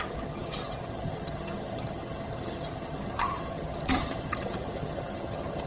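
Scattered light scrapes and clicks of the old exhaust manifold gasket being picked and scraped off a Jeep 4.0L straight-six cylinder head by hand. There is a sharper click a little before three and a half seconds in and the loudest one about four seconds in.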